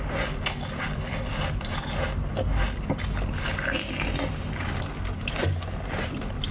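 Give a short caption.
Close-miked eating sounds.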